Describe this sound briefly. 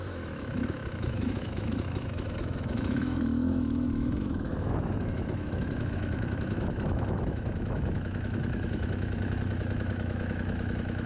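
Dirt bike engine running steadily as the bike is ridden along a trail.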